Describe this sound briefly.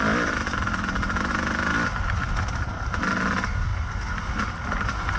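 Kawasaki KDX220's two-stroke single-cylinder engine running close to the microphone under changing throttle, its pitch rising and falling as the bike climbs a rocky trail, with frequent rattles and knocks from the bike over rocks.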